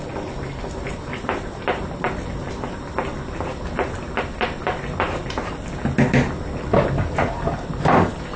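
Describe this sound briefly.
A pot of fish pepper soup boiling on a gas hob, giving a steady bubbling hiss. A wooden spoon knocks and scrapes against the pot and chopping board.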